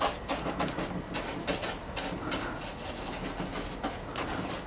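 Paintbrush scrubbing white glue across a diorama base: a run of soft, irregular scratchy brush strokes, several a second.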